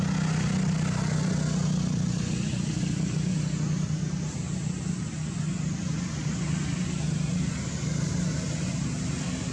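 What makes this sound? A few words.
vehicle engine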